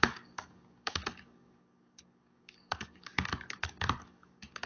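Typing on a computer keyboard: a few keystrokes, a pause of about a second and a half, then a quicker run of keystrokes.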